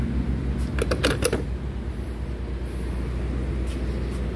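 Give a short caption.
Gas pump dispensing fuel into a car with a steady hum.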